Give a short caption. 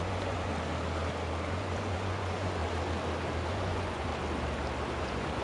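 Shallow brook babbling over rocks and riffles: a steady, even rush of running water.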